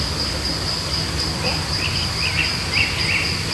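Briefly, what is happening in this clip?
An unseen insect trills steadily at a high pitch.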